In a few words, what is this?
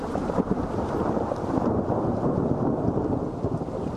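thunder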